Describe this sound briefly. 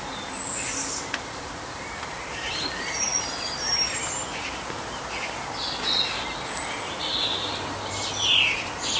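Birds chirping and calling against a steady outdoor background hiss.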